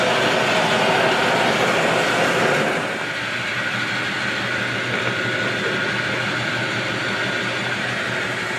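A gas station fuel pump running while fuelling a vehicle: a steady rushing hum that drops to a quieter, duller hum about two and a half seconds in.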